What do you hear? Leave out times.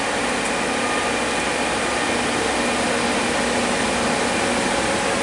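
ÖBB Railjet hauled by a class 1116 Taurus electric locomotive rolling slowly into the station: a steady rumble with a low electric hum, growing slightly louder as it comes closer.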